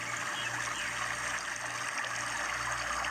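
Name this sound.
water pouring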